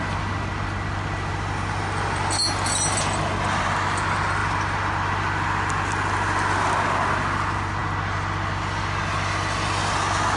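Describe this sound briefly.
Tow truck's engine idling steadily, with metal clanks and rattles of tow hooks and chains being handled and attached to a car's rear.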